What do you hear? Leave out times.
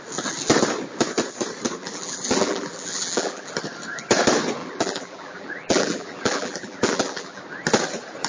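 Aerial fireworks bursting in the sky.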